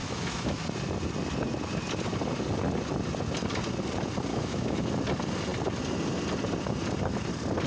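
Motorcycle with sidecar riding along, its engine running steadily under heavy wind buffeting on the microphone.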